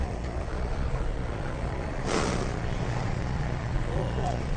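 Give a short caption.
Roadside traffic with a steady low engine hum throughout.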